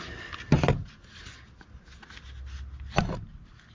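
Knocks and clicks of hand work on a chainsaw's chain tensioner: a quick double knock under a second in, then one sharp click about three seconds in.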